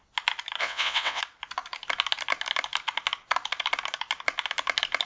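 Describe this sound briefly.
Fast, continuous typing on a 60% mechanical keyboard fitted with Thic Thock Marshmallow linear switches (nylon housing, progressive spring), lubed with Krytox 205g0: smooth keystrokes free of spring ping and scratchiness, with a few brief pauses.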